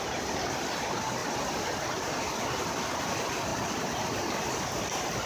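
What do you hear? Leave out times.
Heavy rain and floodwater rushing down a street, a steady hiss of water.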